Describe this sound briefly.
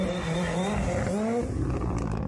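Ford Fiesta rally car engine revving hard as the car approaches at stage speed. The pitch climbs and drops again and again with the gear changes, and the car grows louder as it nears.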